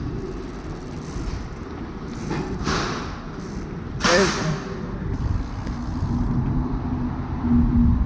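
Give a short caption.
Steady low rumble of riding a bicycle with a body-mounted action camera across a tiled station floor.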